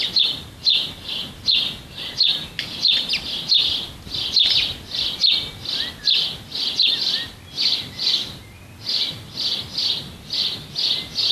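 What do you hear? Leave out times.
A bird calling over and over.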